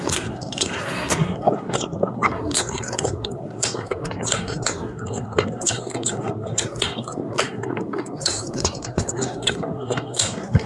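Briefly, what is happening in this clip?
Close-miked chewing of a mouthful of rice and curry.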